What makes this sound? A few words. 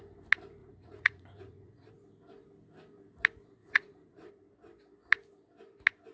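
click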